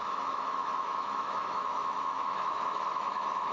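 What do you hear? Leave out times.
Steady drone of machinery running, with a constant high hum over a noisy wash.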